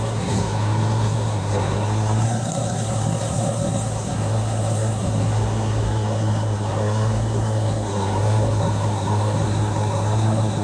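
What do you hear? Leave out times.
Diesel engine of a JCB 3DX backhoe loader running steadily while its backhoe digs and loads sand, with a few faint knocks.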